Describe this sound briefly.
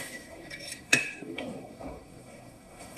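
Spatula knocking against the foil-lined baking tray.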